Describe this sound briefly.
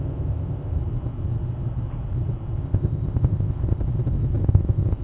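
Steady low rumble of wind and surf picked up by an outdoor shoreline webcam's microphone.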